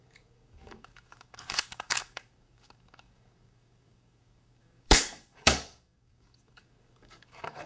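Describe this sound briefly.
Plastic Sig Sauer P226 airsoft pistol being handled with a few light plastic clicks.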